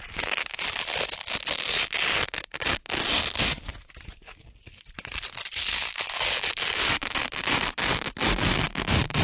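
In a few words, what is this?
velcro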